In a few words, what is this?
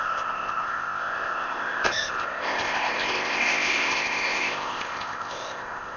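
RC boat motor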